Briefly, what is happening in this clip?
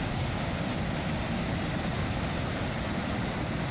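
A waterfall and river rapids rushing, a loud, steady noise of falling and churning water.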